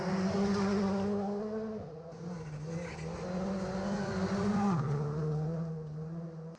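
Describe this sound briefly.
Rally cars at full throttle on a gravel stage, engines revving high, their pitch stepping and dropping with gear changes and as they pass. The sound comes as a string of short clips joined by abrupt cuts.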